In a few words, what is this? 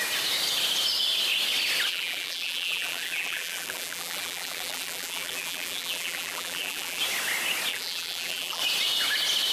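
songbird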